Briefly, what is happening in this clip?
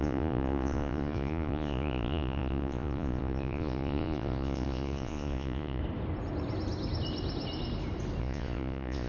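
Woodland ambience: scattered short bird chirps and calls over a steady low background rumble.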